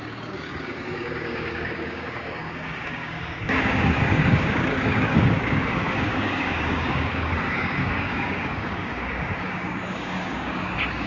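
City street traffic: car engines and tyre noise from passing vehicles over a steady road hum. The level jumps suddenly about four seconds in and cuts off abruptly just before the end.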